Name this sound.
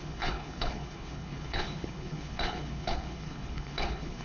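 clicks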